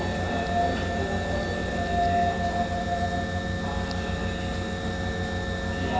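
Steady electrical hum from a stopped Hankyu Railway train car standing at the platform with its doors open, with a thin steady high tone above it.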